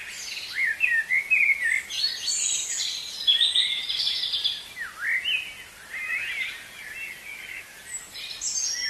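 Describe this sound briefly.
Birds chirping and calling in bunches of quick, gliding notes with short pauses between, over a faint steady hiss.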